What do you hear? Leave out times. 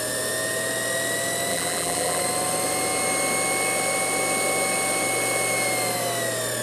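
1930s Leland Electric variable-speed, reversible motor speeding up as its throttle lever is pushed over.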